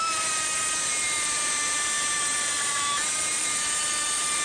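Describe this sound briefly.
Harbor Freight Central Pneumatic air die grinder running at full speed while a bit grinds out a hole in steel: a loud, steady high whine with a hiss above it, its pitch sagging slightly a few times under load.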